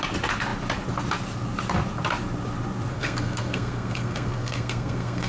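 Paper being handled: a rolled paper tube pushed and slid inside a paper barrel, giving irregular light clicks and rustles over a steady low hum.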